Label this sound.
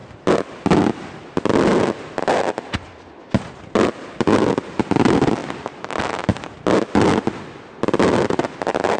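fireworks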